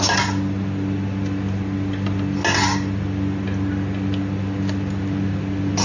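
A ladle scraping against a steel pan in three short strokes as thick gravy is scooped out and poured, over a steady low hum. The sound cuts off suddenly near the end.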